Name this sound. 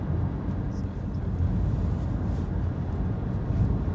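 car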